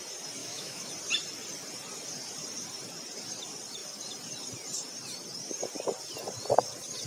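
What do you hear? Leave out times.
Outdoor ambience.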